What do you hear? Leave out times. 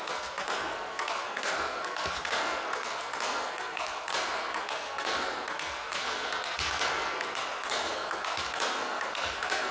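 Table tennis ball in a continuous fast topspin rally against a rebound board: a quick, steady run of sharp clicks as the ball hits the bat, the table and the board.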